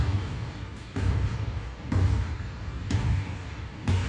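Basketball being dribbled on a hardwood gym floor, about one bounce a second, each bounce echoing in the hall.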